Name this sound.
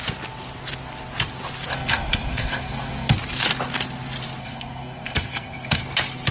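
post hole digger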